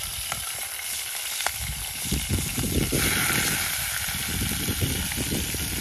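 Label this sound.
frying meat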